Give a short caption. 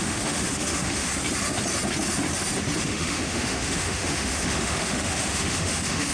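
Loaded coal hopper cars of a freight train rolling past at steady speed. The steel wheels rumble and clack continuously on the rails.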